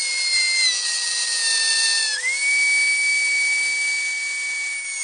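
Mini rotary tool (pen-style die grinder) spinning a thin metal-cutting disc into a wood block: a steady high whine that sags in pitch from about half a second in while the disc bites, then jumps back up near the middle as the disc comes free and runs unloaded. The disc is made for metal, not wood, and is burning the wood rather than cutting it cleanly.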